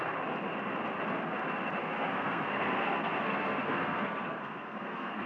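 Jet aircraft in flight: a steady rush of engine noise with a faint high whine, cutting in suddenly just after the start.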